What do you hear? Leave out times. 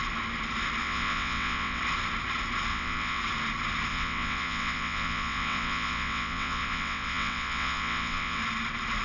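Steady rush of wind and road noise on an outside-mounted action camera on a vehicle at highway speed, with a low hum of engine and tyres underneath.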